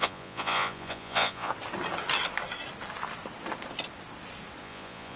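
Chopsticks clicking and tapping against a wooden cutting board as slices of roast beef are picked up: a scattered series of light, sharp clicks.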